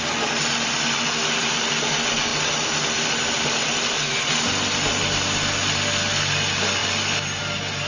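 Table saw ripping a pine board lengthwise, the blade cutting steadily along the grain as the board is fed past the fence; the high hiss eases a little near the end.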